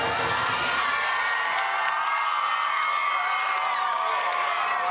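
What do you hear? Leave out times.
A high school marching band playing.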